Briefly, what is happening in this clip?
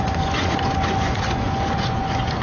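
Steady low outdoor rumble with a thin steady tone held above it and a few light clicks.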